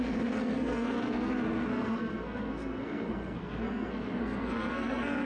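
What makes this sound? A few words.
race car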